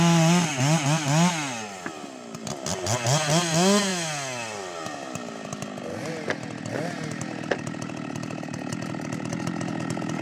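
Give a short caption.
Stihl MS 066 two-stroke chainsaw (91 cc) running at full throttle in a cut.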